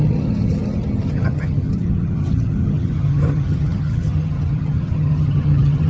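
A motor vehicle's engine running nearby, a steady low hum that grows louder about one and a half seconds in, over the light sizzle of churros dough frying in a wok of hot oil.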